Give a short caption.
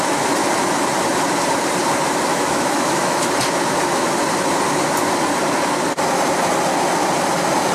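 Steady cabin noise inside a Boeing 737-800 in flight: the rush of air along the fuselage mixed with the hum of its CFM56-7B engines.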